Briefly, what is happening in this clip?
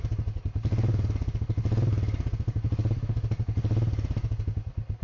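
Royal Enfield Meteor 350's 349cc single-cylinder air-oil-cooled engine starting on the button and settling into a steady, even thump at idle through its stock exhaust.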